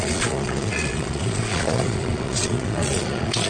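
Fat cap being peeled off a raw beef inside round by a gloved hand and knife tip: a handful of short, soft wet clicks and tearing sounds, the strongest about one and a half seconds in, over a steady low machine hum.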